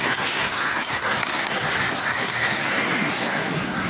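Audience applauding in a hall, with dense clapping throughout.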